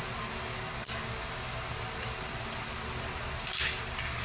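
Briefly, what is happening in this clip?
Small sharp clicks of steel BBs being pressed one at a time into the eight-shot rotary cylinder of an Umarex Beretta PX4 Storm magazine, and of the cylinder being turned between rounds. The clicks come singly and irregularly, about a dozen.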